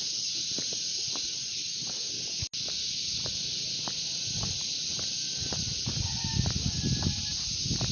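Steady high-pitched insect drone, a cicada chorus in tropical hillside vegetation, with faint ticks about twice a second and a few short chirps later on. The sound cuts out for an instant about three seconds in.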